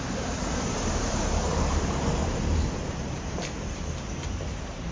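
Steady rushing outdoor noise with a deep rumble underneath, swelling about two to three seconds in and easing off toward the end, with a couple of faint ticks.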